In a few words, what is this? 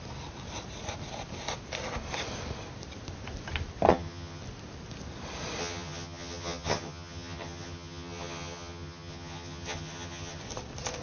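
knife cutting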